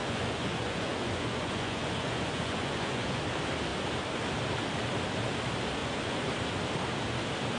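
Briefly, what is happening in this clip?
Waterfall cascading over rock: a steady, unchanging rush of falling water.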